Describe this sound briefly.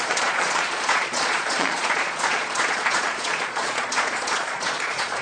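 Audience applauding, many hands clapping at once.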